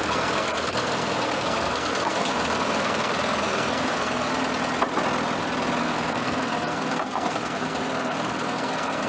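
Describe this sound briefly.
Wood-Mizer portable sawmill's engine running steadily, with a few sharp clicks.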